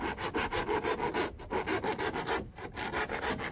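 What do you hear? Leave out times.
Hand saw cutting through green bamboo culms.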